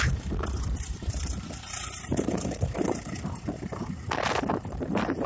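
Swaraj tractor's diesel engine pulling a tine cultivator through dry soil, a steady low rumble. Gusts of wind buffet the microphone, loudest near the end.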